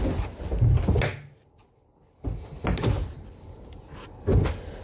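Whole dragon fruits handled and set down on a table right by the microphone: about three knocks over a few seconds, with a short near-silent gap after the first.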